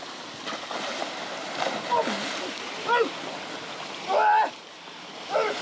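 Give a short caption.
A steady rushing noise.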